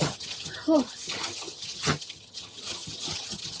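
Plastic garment packaging rustling and crinkling as it is handled, with sharper crackles at the start, about a second in and about two seconds in.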